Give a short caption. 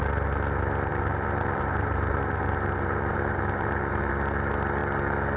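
Paramotor engine and propeller running steadily in flight, loud and close, with an even, unchanging pitch.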